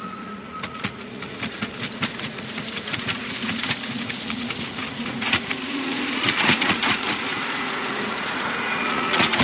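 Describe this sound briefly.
Diesel heavy equipment running at a construction site, with a skid-steer loader working.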